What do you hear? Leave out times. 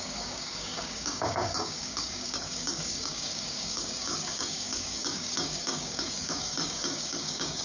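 A ladleful of neyyappam batter hits hot oil in a deep kadai, setting off a sudden loud sizzle.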